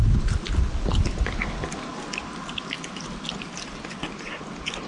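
Border Collie puppy chewing and biting at something on the ground: a run of small, irregular crunches and clicks, over a low rumble that fades out about two seconds in.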